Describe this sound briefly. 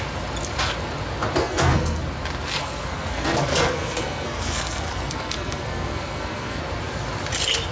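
Reciprocating saw cutting the rusted sheet steel of a pickup's cab corner.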